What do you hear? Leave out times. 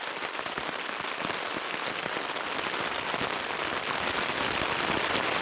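Rain falling on a tent canopy overhead, a dense crackle of drops that grows steadily louder.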